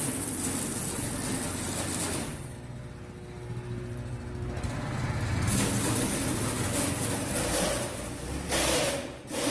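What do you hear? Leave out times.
212cc single-cylinder go-kart engine idling steadily just after starting.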